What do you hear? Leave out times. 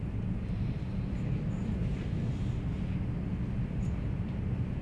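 Steady low rumble of room background noise with no speech, even in level throughout.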